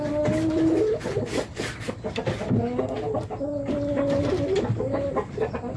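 Young chickens calling with drawn-out, repeated clucking notes, several in a row, with a few sharp knocks among them.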